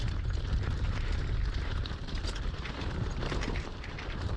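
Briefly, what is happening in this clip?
Wind buffeting the microphone of a mountain bike riding fast down a rough gravel trail, a heavy rumble throughout, with the tyres rolling over stones and the bike rattling in frequent sharp clicks.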